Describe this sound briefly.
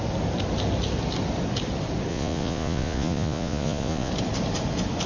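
European hedgehog chewing mealworms: faint, irregular crunching clicks, often in quick clusters, over a low steady background hiss.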